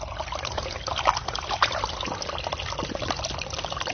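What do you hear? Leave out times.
Small spring trickling and dripping, with many small sharp clicks over the steady run of water.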